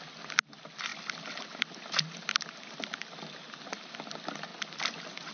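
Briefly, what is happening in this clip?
Steady rain falling, with many irregular sharp ticks of raindrops striking close to the microphone.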